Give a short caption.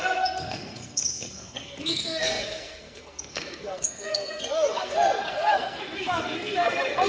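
A basketball being dribbled and bouncing on a hardwood gym floor, a string of short knocks, with players' and spectators' voices shouting and echoing in the large gym.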